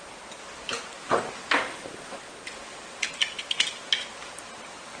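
Die-cast Lightning McQueen toy cars being handled: three soft knocks about a second in, then a quick run of light clicks as the metal cars are picked up and knock together in the hand.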